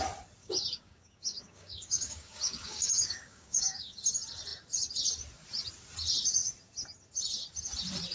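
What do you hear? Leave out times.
Small birds chirping busily, many quick high chirps overlapping one another.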